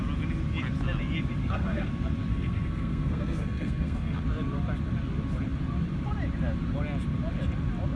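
Inside the cabin of an Airbus A380-800 taxiing after landing: a steady low rumble of the idling engines and rolling airframe, with a faint steady whine and passengers' voices murmuring over it.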